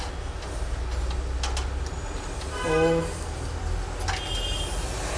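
Small plastic-and-metal clicks of BNC camera connectors being pushed and twisted onto the back of a DVR, over a steady low rumble. A short hummed voice sound comes about three seconds in.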